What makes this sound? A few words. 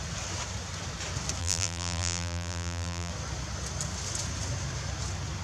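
forest ambience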